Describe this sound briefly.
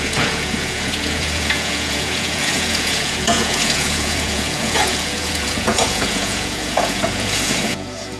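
Browned chicken pieces and tomato paste sizzling in a frying pan while being stirred with a spatula: a steady sizzle broken by knocks and scrapes of the spatula against the pan.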